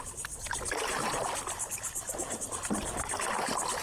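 Kayak paddles dipping and pulling through the water, twice, each stroke a swell of splashing and dripping, over a steady high pulsing trill.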